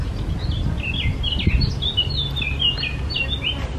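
A small bird singing a quick run of short, high chirping notes, starting about a second in and stopping just before the end, over a steady low background rumble.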